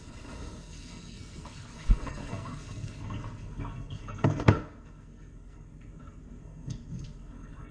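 Refrigerator door thudding shut about two seconds in, then rustling and two sharp knocks as a plastic-domed rotisserie chicken container is handled and set down on a stone counter. A couple of faint clicks follow near the end.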